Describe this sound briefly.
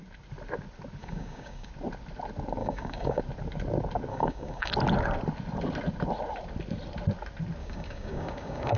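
Underwater sound picked up by a diver's camera.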